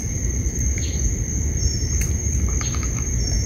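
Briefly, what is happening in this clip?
Night insects, crickets, trilling steadily at a high pitch.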